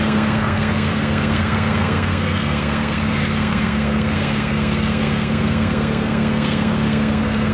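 Wood chipper's engine running steadily with a constant hum, no wood being fed through it.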